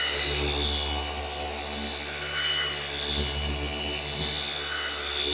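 Flex FX3331 24V cordless gear-driven orbital polisher running steadily, its foam pad buffing polish on a car's painted hood, with an even motor hum.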